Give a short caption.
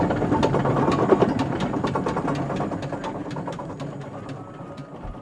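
Steam traction engine running.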